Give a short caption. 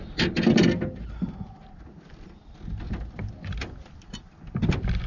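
Irregular knocks and clatter from handling in a small fishing boat.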